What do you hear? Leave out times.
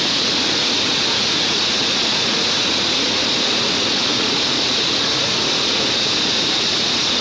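Several riding lawn mower engines running together in a mower demolition derby: a loud, steady din with no single engine standing out.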